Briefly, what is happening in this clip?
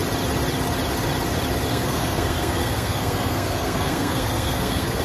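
Steady engine drone heard from inside a moving vehicle: a constant low rumble with a few fixed hum tones over it, unchanging throughout.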